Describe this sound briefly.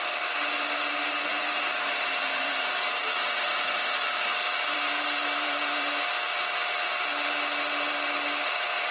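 Milling machine running with an end mill cutting a radius into cast-iron castings: a steady machining noise with a constant spindle hum.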